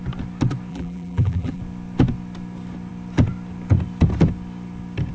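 Computer keyboard keystrokes, a few spaced, irregular taps as a short line of text is typed, over a steady low electrical hum.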